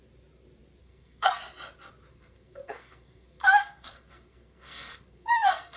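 A woman's wordless vocal outbursts: three short, breathy cries about two seconds apart, the last one wavering in pitch. She is mimicking being overwhelmed with emotion.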